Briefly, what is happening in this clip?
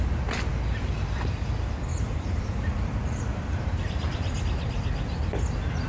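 Outdoor ambience.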